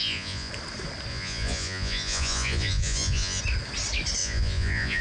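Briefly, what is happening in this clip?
Small birds chirping all through, over a steady high insect hum.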